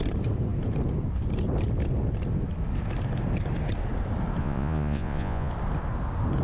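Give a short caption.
Wind rumbling on the microphone of a moving bicycle, mixed with road traffic noise.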